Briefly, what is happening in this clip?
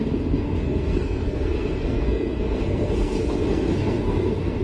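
Railroad cars passing at close range, their wheels rolling over the rails in a steady, loud, low rumble that holds evenly throughout.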